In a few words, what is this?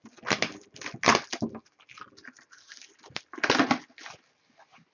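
shrink wrap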